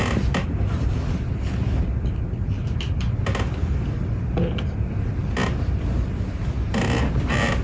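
Soft, scattered rustles and faint creaks of bedding as a person shifts under the covers, over a low steady room hum.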